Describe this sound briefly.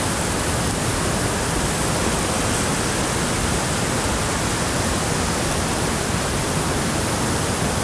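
Steady rush of the Tietê river's rapids and falls, running in flood with rainwater and white with foam.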